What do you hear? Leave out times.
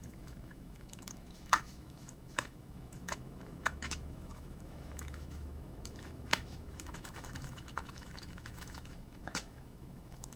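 Clear slime packed with foam beads being squeezed and pressed by hand, giving irregular sharp clicks and crunchy pops.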